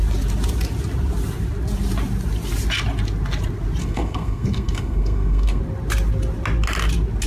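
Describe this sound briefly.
Scattered small clicks and clinks of small objects being handled.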